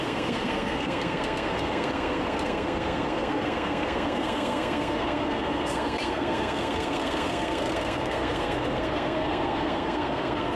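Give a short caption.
ALCO FPA and S1 diesel locomotives running close by, their engines making a steady rumble, with a few sharp clanks and a brief high wheel squeal or two as the lashup works through the yard.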